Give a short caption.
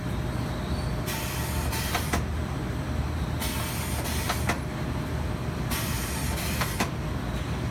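Steen ST 828 drumstick deboning machine running in steady cycles: a constant low hum.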